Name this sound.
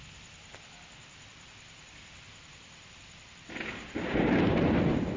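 thunder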